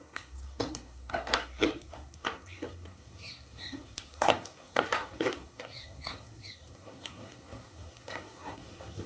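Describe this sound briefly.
Close-miked chewing of pieces of white shale stone (slate-pencil type): crisp crunches that come in short bursts with pauses between them.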